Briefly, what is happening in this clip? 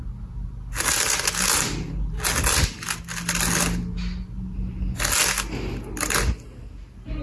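GAN 354 3x3 speedcube being turned fast by hand: short bursts of rapid plastic clicking as the layers snap through quick algorithm turns, about seven bursts with brief pauses between.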